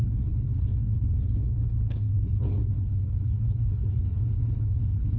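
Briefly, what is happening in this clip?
Silverado truck engine idling with a steady low rumble, heard from inside the cab.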